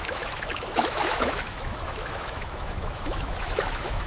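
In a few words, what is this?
paintbrush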